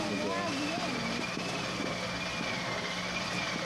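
Indistinct voices in a large room, clearest in the first second, over a steady low hum and a thin, wavering high whine that never stops; a few soft clicks.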